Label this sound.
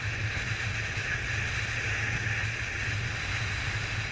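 motorcycle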